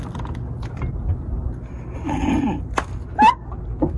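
Brief wordless vocal sounds from a person: a short low sound about two seconds in, then a quick rising sound about three and a half seconds in, among a few light clicks.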